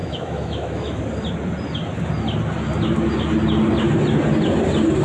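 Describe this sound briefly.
Outdoor yard ambience.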